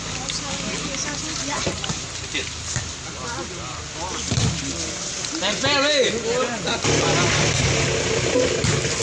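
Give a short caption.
Players shouting and calling to each other during a casual outdoor volleyball game, with the sharp slap of the volleyball being struck a few times.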